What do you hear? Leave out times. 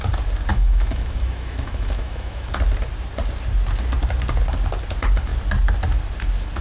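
Typing on a computer keyboard: irregular, quick keystroke clicks in short runs, over a steady low hum.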